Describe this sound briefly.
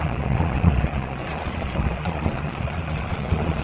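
Ford 600 tractor's four-cylinder engine running as it drives slowly around, heard from a distance under heavy wind buffeting on the microphone.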